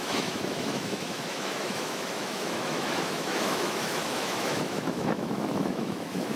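Tropical storm winds blowing: a loud, steady rushing noise that swells now and then in gusts, with wind buffeting the microphone.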